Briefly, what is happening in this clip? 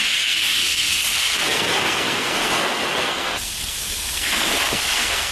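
Wind buffeting the microphone with a steady low rumble, over the wash of small waves on a pebble shore.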